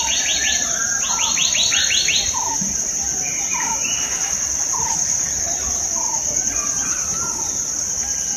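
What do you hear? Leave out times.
Forest morning chorus: many birds chirping and whistling over a steady high insect drone of crickets or cicadas.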